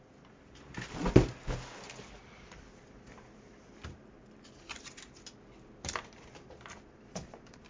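Trading cards and their plastic packaging being handled: a crinkling rustle about half a second in, lasting about a second, then a few scattered light taps and clicks.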